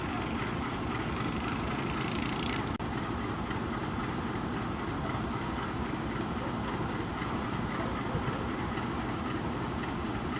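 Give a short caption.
An EMD G12 diesel locomotive's twelve-cylinder two-stroke engine running as it moves along the rails, with a steady rumble and some wheel clatter.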